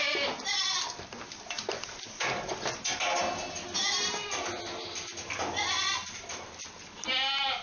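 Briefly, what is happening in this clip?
Saanen goats bleating repeatedly, one wavering call after another.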